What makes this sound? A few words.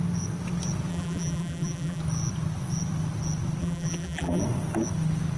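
insect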